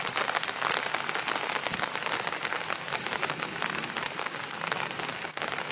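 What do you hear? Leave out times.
Steady rain, with a dense patter of drops ticking close by.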